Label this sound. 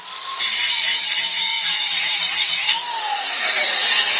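angle grinder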